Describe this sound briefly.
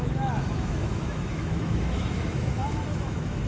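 Street ambience.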